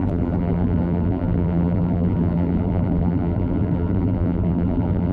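Boeing 737 airliner's jet engines running, a loud, steady rush with a low hum underneath.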